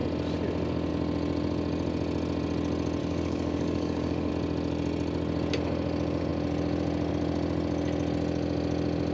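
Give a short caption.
Kubota KX41-3V mini excavator's diesel engine running under load.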